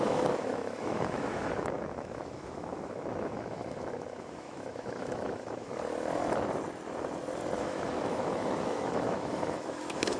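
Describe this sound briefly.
Dirt bike engine running through rough trail riding, its pitch rising and falling with the throttle.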